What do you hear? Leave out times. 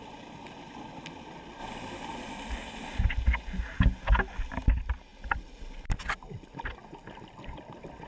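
Underwater rushing ambience of a scuba dive.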